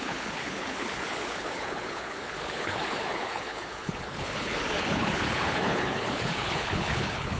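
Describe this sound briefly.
Ocean surf.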